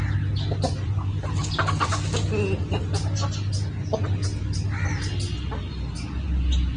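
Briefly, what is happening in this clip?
Chickens, a rooster and hens, clucking softly as they forage, over many short sharp ticks and a steady low hum.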